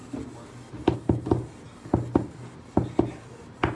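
Rigid plastic card top loaders being handled, giving a run of sharp clicks and taps, mostly in quick pairs, about nine in all.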